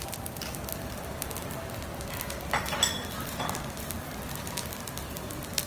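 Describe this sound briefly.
Garlic rice with egg frying on a flat steel teppanyaki griddle: steel spatulas scrape and click against the plate as the rice is chopped and stirred, over a steady sizzle.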